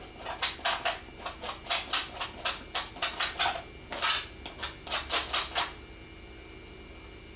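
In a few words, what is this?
painting strokes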